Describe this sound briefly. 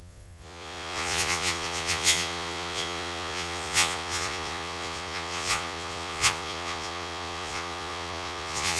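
Night ambience with a high, broken insect chirring and scattered small clicks.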